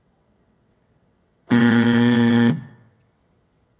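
A quiz countdown timer's time-up buzzer sounds once: a steady, low buzz lasting about a second, marking the end of the answer time for the question.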